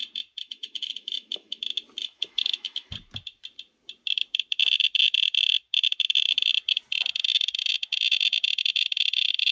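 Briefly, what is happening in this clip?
Medcom Inspector Geiger counter clicking at a high count rate while held against radioactive sample bags. The clicks come so fast they nearly merge into a chatter.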